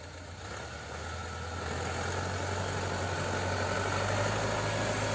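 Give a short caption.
T-40 tractor diesel engine running under load as a stuck tractor is towed out of snow.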